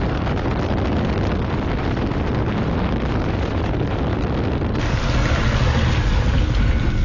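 Steady road and wind rumble of a car driving, with wind buffeting the microphone. The sound changes suddenly about five seconds in, and faint steady tones come in over the rumble.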